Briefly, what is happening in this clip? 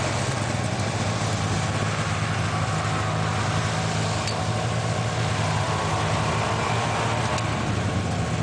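Snowmobile engine idling steadily.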